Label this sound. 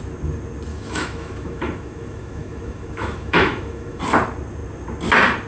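cutting board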